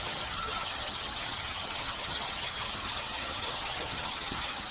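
Steady rush of a small waterfall pouring down a rock face, fading out near the end.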